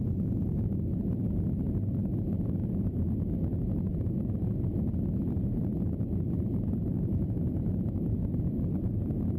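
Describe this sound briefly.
Airliner cabin noise while taxiing: a steady low rumble of the engines and the plane rolling along the ground, unchanging throughout, with a faint high-pitched steady whine above it.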